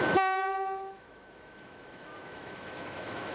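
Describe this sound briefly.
NSW 44 class Alco diesel-electric locomotive running as it moves through the yard.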